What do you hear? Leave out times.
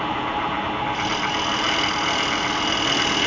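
Turning tool cutting into a wooden disc spinning on a Laguna Revo 12/16 lathe, hollowing a recess in its face: a steady scraping, shaving noise.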